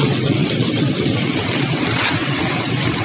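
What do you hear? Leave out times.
An engine running steadily at constant speed, a continuous even hum with no change in pitch, on a concrete pour.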